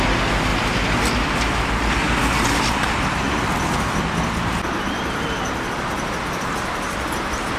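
Steady rumble of road traffic and vehicle engines, with a few faint clicks.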